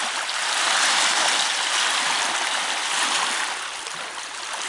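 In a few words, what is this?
lake waves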